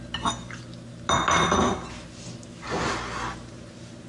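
Ceramic plates and bowl clinking against each other: a light clink, then a louder ringing clink about one and a half seconds in, and a short scraping noise near the end.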